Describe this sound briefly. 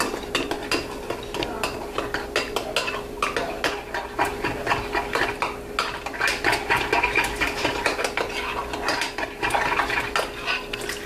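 A utensil stirring a flour slurry of broth and water in a glass measuring cup, clinking and scraping against the glass in rapid, uneven taps.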